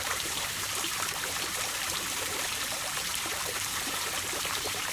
Reinhardswald, Rundweg Nr 6 von Schneiders Baum Wasserbecken
gemeindefreies Gebiet, Germany, 2 October, ~16:00